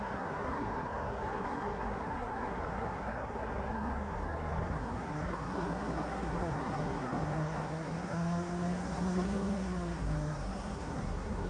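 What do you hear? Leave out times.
Steady outdoor engine rumble.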